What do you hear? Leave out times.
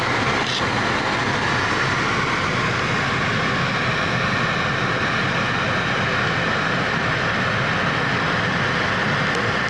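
Steady hum and rush inside a parked car's cabin with the engine idling and the air-conditioning blower running. The tone shifts abruptly a few times.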